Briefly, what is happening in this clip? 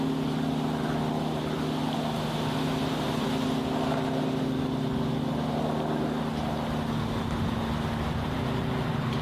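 Propeller drone of a light piston-engine airplane flying over at altitude: a steady hum of several held tones.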